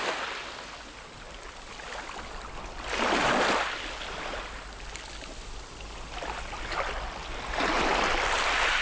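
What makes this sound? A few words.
ocean waves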